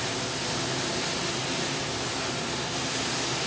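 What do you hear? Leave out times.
Powerful mobile extraction fan running, a steady rushing hiss of air with a faint low hum, drawing air out of a small paint tent.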